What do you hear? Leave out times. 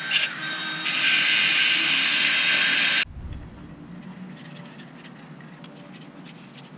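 Cordless drill spinning a Dremel cutting bit through aluminium angle, a high-pitched grinding whine in several runs with short pauses between them.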